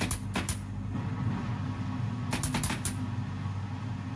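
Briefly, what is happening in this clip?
Pneumatic upholstery staple gun firing, sharp clacks in small groups of one to three, as fabric is stapled onto a sofa frame. A steady low hum runs underneath.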